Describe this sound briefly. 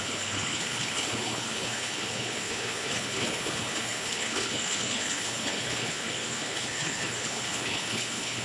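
Steady faint whir and hiss of Bachmann N-gauge Peter Witt DCC streetcars running continuously around the track.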